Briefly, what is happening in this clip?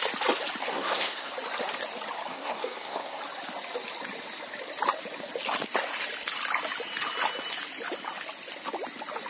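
Shallow forest stream trickling over rocks, a steady watery rush, with occasional footsteps and rustles on the leafy bank.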